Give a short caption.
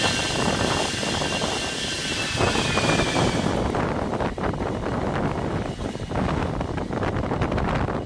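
E-3 Sentry's four turbofan jet engines running: a steady whine over a rushing roar, in several cut-together takes.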